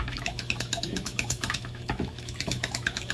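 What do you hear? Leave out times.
Raw eggs being beaten with chopsticks in a ceramic bowl, dragged in a zigzag along the bottom: rapid, continuous clicking and tapping of the chopsticks on the bowl with the wet slosh of the egg, and a few louder knocks.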